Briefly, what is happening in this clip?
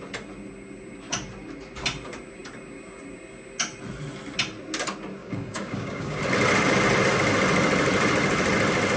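ZSK multi-head commercial embroidery machine.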